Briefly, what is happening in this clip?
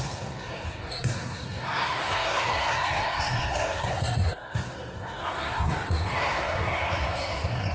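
Volleyball rally in an echoing sports hall: sharp slaps of the ball struck by hands and forearms.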